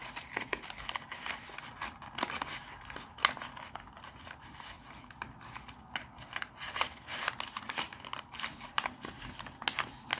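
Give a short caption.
Sheets of origami paper being folded and handled: crinkling, creasing and little crackles and taps of stiff paper.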